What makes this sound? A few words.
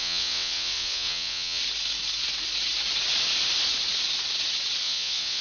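hiss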